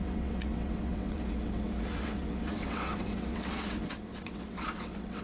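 Handling noise from plastic-sheathed wires, spiral wrap and small plastic connectors being sorted by hand: a single click about half a second in, then a run of rustles and light clicks, busiest in the second half.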